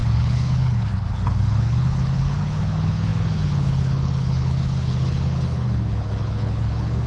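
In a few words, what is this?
van engine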